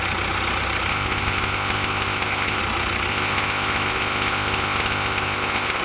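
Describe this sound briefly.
Unmounted diesel engine running steadily at idle on a test run after repair.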